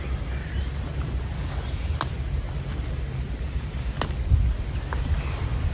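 Two sharp knocks about two seconds apart: a wooden priest striking a landed trout on the head to kill it, over a low steady rumble.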